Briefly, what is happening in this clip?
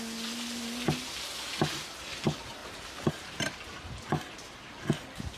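Steel cleaver chopping chili peppers on a wooden cutting board.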